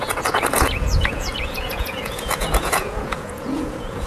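Small rohu fish being cut against an upright curved blade: a quick run of crisp clicks in the first second and a few more near the middle as the fins and sides are trimmed off. Birds chirp faintly in the background.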